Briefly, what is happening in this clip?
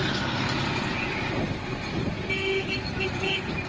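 A tractor's diesel engine running steadily at low speed, heard from the trailer it is towing.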